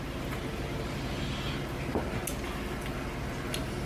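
A steady low background hum, with one short click a little after two seconds and two fainter ticks later.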